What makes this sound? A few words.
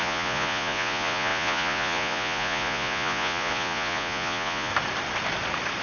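rain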